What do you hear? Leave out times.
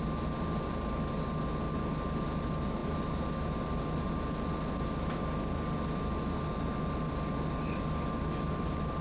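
Interior noise of a New Flyer D60HF articulated diesel bus running: steady drone and rumble from its Detroit Diesel Series 50 engine and running gear, with a constant high whine.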